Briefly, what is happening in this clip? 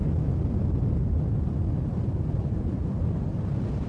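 Steady low rumble of a car travelling at motorway speed, with wind buffeting the microphone.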